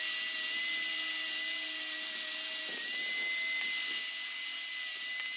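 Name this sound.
power tool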